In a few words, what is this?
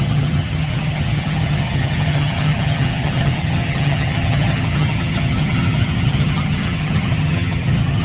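car engine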